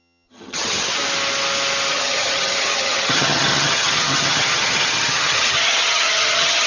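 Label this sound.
hammer drill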